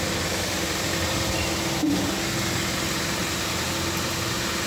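Steady low hiss and hum of a lit gas stove burner under a pan of heating oil, with one short light clink about two seconds in.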